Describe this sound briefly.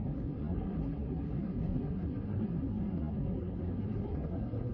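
Steady cabin noise of an Airbus A320-200 heard from a window seat over the wing: the engines' drone and a low rumble, with a faint steady hum, holding an even level throughout.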